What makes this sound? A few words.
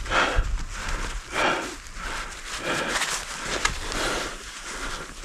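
breathing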